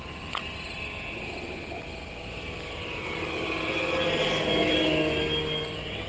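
Motor and propeller of a small depron RC model plane flying past, a whine that swells to its loudest about five seconds in and then fades. A short click about half a second in.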